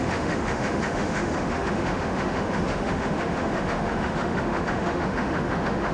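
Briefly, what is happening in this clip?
A steam-hauled passenger train, Bulleid West Country Pacific 34028 'Eddystone' and its coaches, drawing away over pointwork, with steam hissing and the wheels clicking over the rail joints.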